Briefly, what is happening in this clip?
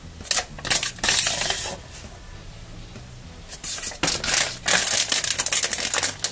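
Crinkling and rustling of a blind bag's paper flyer and packaging being handled, in two spells of crisp crackles.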